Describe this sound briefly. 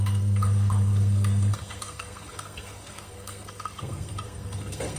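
Handheld electric frother whisking coffee in a glass, its small motor buzzing low and steady.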